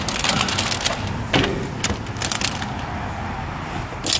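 Plastic window tint film crinkling and rustling as hands press and position it against the inside of a truck windshield, with a sharp click about one and a half seconds in and a louder crackle near the end.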